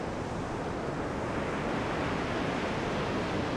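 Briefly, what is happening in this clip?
Rough Baltic Sea surf breaking on a sandy shore: a steady rush of waves, with wind.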